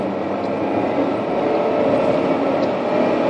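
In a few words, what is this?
car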